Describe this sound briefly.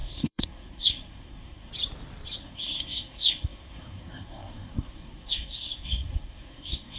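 Small songbirds chirping: many short, high chirps that sweep downward, coming in quick clusters.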